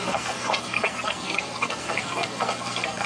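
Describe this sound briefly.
Aquarium water trickling and splashing steadily, with a continuous patter of small splashes over a steady low hum from the filter.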